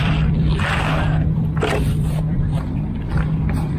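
A hand tool scraping and pushing through wet concrete, two drawn-out strokes near the start and a short knock just before two seconds, over the steady low hum of an engine running that stops about three quarters of the way through.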